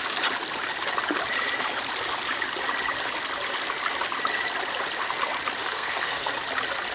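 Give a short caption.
Shallow rocky stream running steadily.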